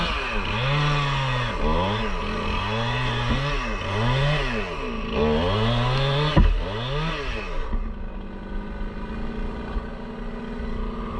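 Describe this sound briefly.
Stihl chainsaw bucking an oak log.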